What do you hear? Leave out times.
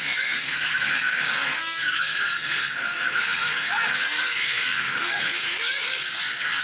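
Several nitro RC buggy engines running at high revs together, their high-pitched whine rising and falling in pitch as the cars accelerate and brake around the track.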